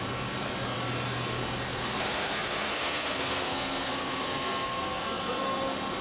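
Steady hum and hiss of running shop machinery, with a louder rushing hiss starting about one and a half seconds in and lasting about two seconds.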